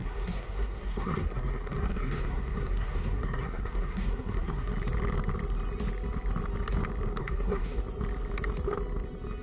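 Onboard sound of a mountain bike being ridden over a bridge and a rough dirt track: a steady rumble of wind on the camera microphone, with irregular knocks and rattles as the bike jolts over bumps.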